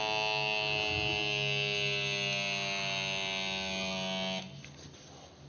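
Sanitas SBC 26 wrist blood pressure monitor's small electric air pump inflating the cuff: a steady motor whine that starts a moment in and cuts off suddenly about five seconds later, once the cuff is pumped up to about 196 mmHg.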